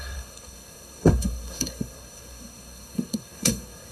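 Handling of a piston and piston ring expander pliers on a workbench: a knock with a low thud about a second in, then a few light clicks and a sharper metal click near the end.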